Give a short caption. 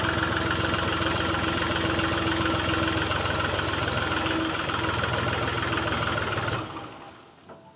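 Mahindra 265 DI tractor's three-cylinder diesel engine running steadily.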